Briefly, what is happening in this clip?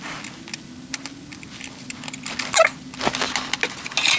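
Soft crackling and scattered small clicks of hand-soldering component leads on a circuit board, as solder melts on the pads under the iron.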